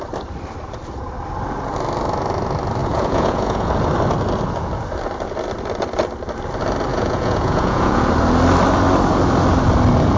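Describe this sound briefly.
Suzuki AN150 scooter's 150cc single-cylinder four-stroke engine running at speed on the move, under a heavy rush of wind on the microphone. The sound swells and eases several times as the scooter accelerates and backs off.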